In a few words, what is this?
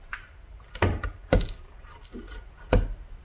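hand tools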